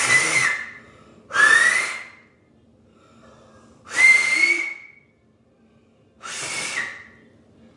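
Two-finger whistle blown four times, each blast lasting under a second: a rush of breath carrying a thin, high whistle tone that slides up briefly and then holds.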